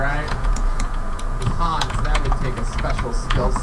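Computer keyboard keys clicking in quick, irregular taps, with talk in the background.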